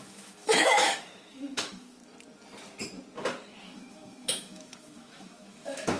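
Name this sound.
cough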